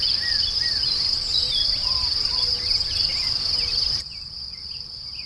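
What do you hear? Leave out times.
Summer grassland ambience: a steady high-pitched chorus of insects.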